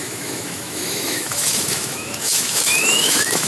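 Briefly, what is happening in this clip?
Footsteps swishing and rustling through long grass and undergrowth.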